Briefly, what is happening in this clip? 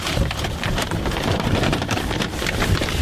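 Crinkling and rustling of old paper wrapping being pulled open by hand inside a cardboard parts box, a dense run of crackles.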